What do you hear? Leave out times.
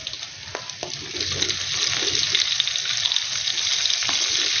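Pieces of beef lung deep-frying in hot oil in a wok.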